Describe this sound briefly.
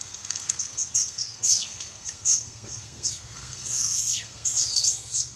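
Baby long-tailed macaque crying.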